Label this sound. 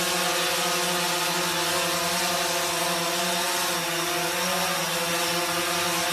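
drone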